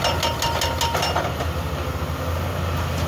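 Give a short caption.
SANY SY335C excavators' diesel engines running steadily, with a few short bursts of rapid hammering from a hydraulic breaker (jackhammer) pounding asphalt blocks.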